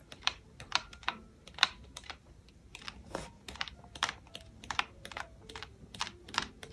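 Sheets of a pad of patterned scrapbook paper being flipped one after another with the thumb, each page flicking off with a light, sharp tick. The ticks come a few a second, with a quick run near the end.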